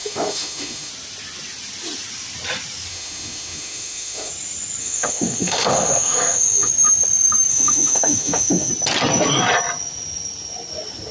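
Metal knocks and scraping of a pry bar working the driver-side CV axle out of a GMC Acadia's transmission: a few light taps, then a run of clanks and scrapes with the loudest knock about nine seconds in. A faint high whine falls slowly in pitch through the second half.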